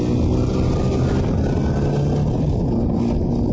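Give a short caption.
Motorcycle engine running at a steady speed, with wind rushing over the microphone.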